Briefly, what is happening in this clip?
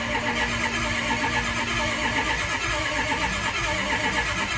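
Ford 6.0L Power Stroke V8 diesel cranking over on its starter with an even, pulsing rhythm but never firing. This is a crank-no-start, with no injection control pressure building even with the ICP sensor unplugged.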